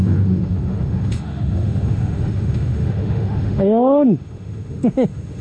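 Motorcycle engine idling with a steady low rumble. About three and a half seconds in, a man's voice calls out once with a falling pitch, followed by a couple of short vocal sounds.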